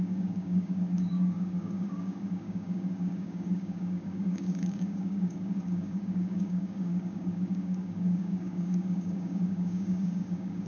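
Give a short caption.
A steady low background hum, with a few faint small clicks and rustles from beads and a needle being handled.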